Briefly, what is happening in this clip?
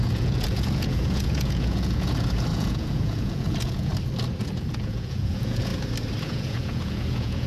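Car engine and tyre rumble heard from inside the moving car's cabin.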